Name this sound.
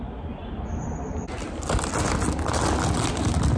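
plastic bag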